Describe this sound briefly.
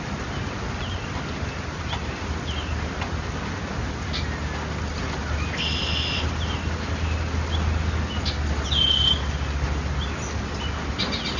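Songbirds calling.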